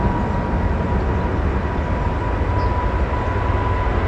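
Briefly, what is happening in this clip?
Boeing 777-200LR's twin GE90 turbofan engines running at takeoff power on the takeoff roll: a loud, steady jet noise with a high fan whine that sinks slightly in pitch as the airliner passes.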